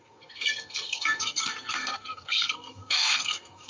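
Close handling noise: a run of clinks, taps and rustles, with a louder scraping rustle about three seconds in.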